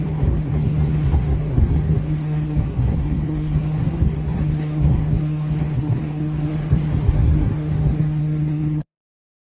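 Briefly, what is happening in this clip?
Outboard motor on a fishing boat running at a steady speed, with wind buffeting the microphone.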